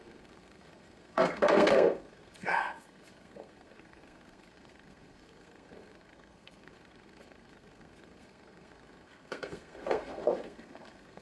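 Handling noises of a paint palette: a loud brief rustle and clatter about one and a half seconds in as it is set down onto a plastic bag on the table, then more rustling and knocks near the end as it is picked up again, with a quiet room between.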